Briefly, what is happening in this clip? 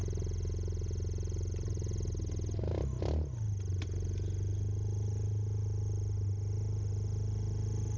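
X-PRO STORM's small single-cylinder engine running at a steady speed.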